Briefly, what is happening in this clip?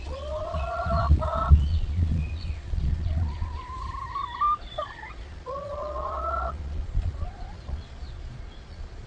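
Domestic hens calling.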